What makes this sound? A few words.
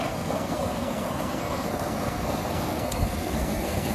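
pouring water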